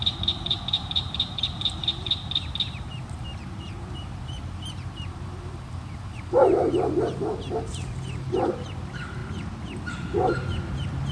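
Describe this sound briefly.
Ducklings peeping.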